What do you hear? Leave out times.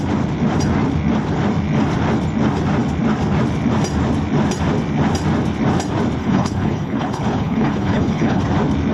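Kubota small square baler running off a tractor, its plunger and knotter knocking over and over as it packs rice straw into bales, over the steady running of the tractor engine.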